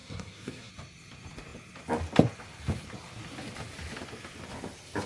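Scattered knocks and thumps on a small boat as people move about and handle the catch, the sharpest a little over one and a half seconds in, with a faint background between them.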